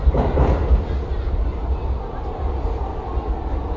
tokyo, akihabara station
at akihabara station, general atmosphere, anouncemts and a train driving in
international city scapes - social ambiences and topographic field recordings